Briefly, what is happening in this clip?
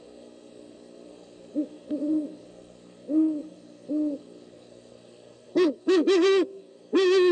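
Great horned owls hooting.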